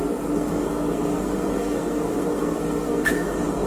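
Steady low hum of a running appliance, with one sharp tick and a brief ring about three seconds in.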